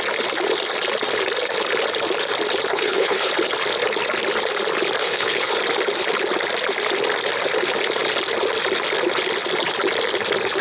Sintra-Portugal, Penedo, Public Fountain
Public Fountain, water running